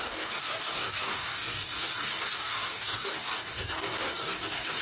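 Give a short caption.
Shaving brush working shaving-soap lather on the face: a faint, steady wet scrubbing with fine crackling of the foam.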